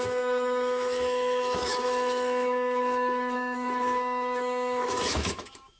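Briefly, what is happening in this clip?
WPL B-36 Ural RC truck's electric motor and gear drivetrain whining steadily under throttle as it crawls over a hammer, during a bench test of its repaired driveshafts. Scattered knocks come from the wheels and plastic body.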